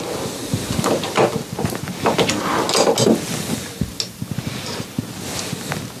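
Frankford Arsenal reloading press seating bullets into rifle cartridge cases: irregular metallic clicks and short knocks from the press and the brass being handled, a couple of them louder.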